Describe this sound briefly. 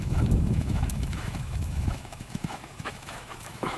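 Hoofbeats of a palomino horse cantering on sand arena footing, in a steady repeated beat.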